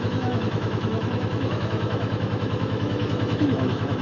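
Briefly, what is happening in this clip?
An engine running steadily with an even, unchanging pulse.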